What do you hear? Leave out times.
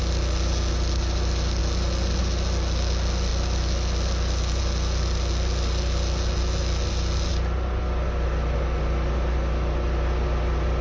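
Electric arc welding on an excavator's boom.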